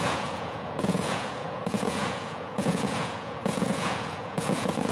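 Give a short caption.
Daytime fireworks display, Italian-style sparata diurna.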